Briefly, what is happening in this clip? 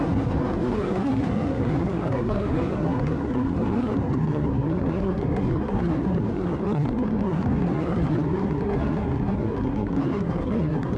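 Motorcycle engine running steadily at road speed, mixed with loud wind rushing over the microphone while riding.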